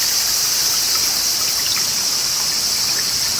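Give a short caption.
A steady, high-pitched chorus of insects over the faint trickle of a small spring-fed stream.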